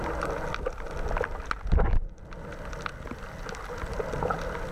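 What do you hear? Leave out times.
Muffled water noise picked up by a camera held underwater on a reef.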